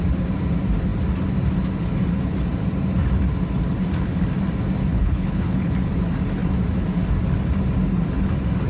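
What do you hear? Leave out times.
Cabin noise of an Airbus A319 taxiing: a steady low rumble from the idling engines and rolling airframe, with a faint steady whine.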